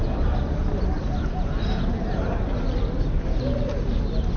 Soundscapes in the pandemic: Maybachufer market, entrance area
(Sony PCM D50, Primo EM172)